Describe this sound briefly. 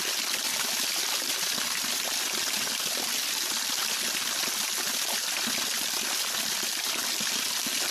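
Small waterfall pouring over a rock ledge: a steady, even rush of splashing water, bright and hissy, with no let-up.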